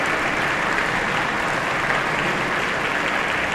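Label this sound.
applause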